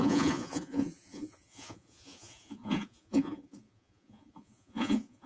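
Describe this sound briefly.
Mattel die-cast Lightning McQueen toy cars being slid and rolled by hand across a wood-grain surface: rubbing and scraping in several short bursts.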